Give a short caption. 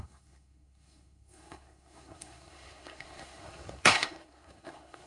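A hand handles dried laundry in the open drum of an Indesit condenser tumble dryer: fabric rustles, with several sharp knocks and thunks against the drum and door.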